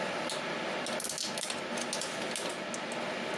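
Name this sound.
battery pack handling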